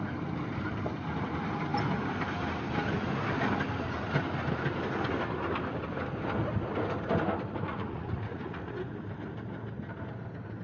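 Heavy goods truck driving past on a rough dirt road, its engine running amid many knocks and rattles, loudest in the first half and fading as it moves away.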